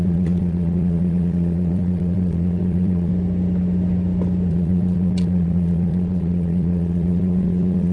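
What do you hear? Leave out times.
Fishing boat's engine running steadily: a constant low hum that never changes.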